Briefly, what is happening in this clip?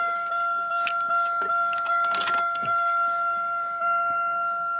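A few sharp key clicks.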